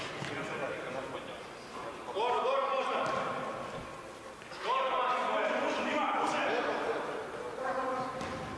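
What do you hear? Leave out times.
Footballers shouting to one another during an indoor five-a-side game, echoing in the hall, with a few sharp thuds of the ball being kicked.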